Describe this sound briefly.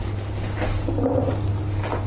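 Kitchen utensils and containers clinking and clattering as they are handled.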